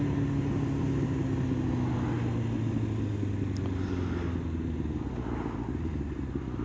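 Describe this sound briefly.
Kawasaki ZX9R's inline-four engine from the rider's seat, over wind noise.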